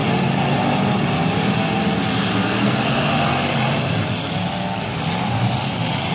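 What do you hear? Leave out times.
Several old race cars' engines running hard at once, a loud continuous din whose pitch wavers up and down as they rev and back off.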